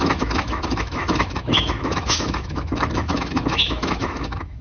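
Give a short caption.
Treadle sewing machine stitching in quick, steady ticks as the needle punches through water-soluble paper held in an embroidery hoop.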